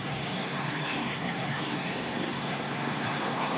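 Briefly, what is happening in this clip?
Outdoor ambience: a steady high-pitched drone over a low hum.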